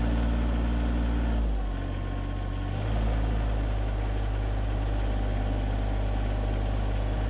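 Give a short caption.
Kubota L3010 tractor's diesel engine idling steadily and quietly.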